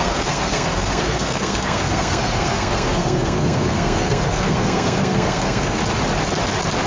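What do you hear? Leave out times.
Heavy rain falling steadily, a loud, even hiss.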